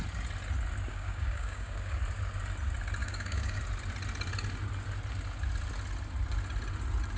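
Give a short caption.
Steady low rumble of wind and handling on a phone's microphone as it is carried while walking.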